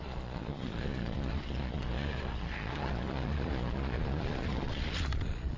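Wind rushing over a helmet camera's microphone as a downhill mountain bike rides down the trail, growing steadily louder, with a couple of sharp knocks near the end.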